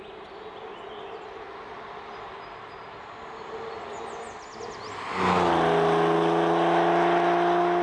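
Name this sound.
car engine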